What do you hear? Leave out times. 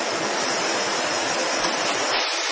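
Automatic glass-bottle washing machine running, with a steady rushing hiss of its water jets spraying up into the inverted bottles.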